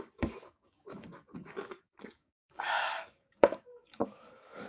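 Close-up eating and drinking sounds: chewing and sips through a straw, in short scattered bursts with a few sharp clicks and one longer noisy sound about three seconds in.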